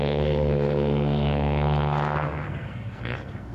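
Distant motocross bike engine held at steady revs on one pitch, fading slightly and stopping about two seconds in.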